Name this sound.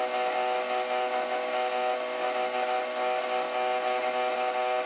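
fuel injector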